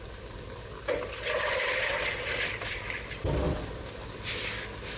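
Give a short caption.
Spiced sauce simmering in an enamelled cast-iron pot, with faint bubbling and sizzling crackles.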